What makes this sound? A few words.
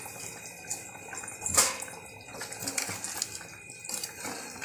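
spoon and pot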